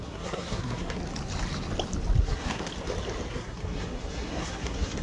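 Wind noise on an action camera's microphone over sea water lapping close by, with a brief low bump a little over two seconds in.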